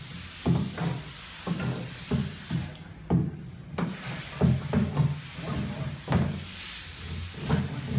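Plastic wall-mounted trash can knocking and scraping against its wall bracket as it is worked back onto the mount, in a run of irregular thuds about every half second.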